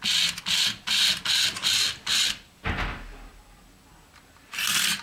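Dickie Toys wired remote-control convertible toy car working its retractable roof: six short, evenly spaced bursts of noise, about two a second, then a low thump and one more short burst near the end as the hardtop folds away.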